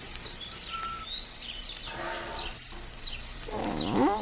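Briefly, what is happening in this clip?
Birds chirping in short calls over a low steady hum.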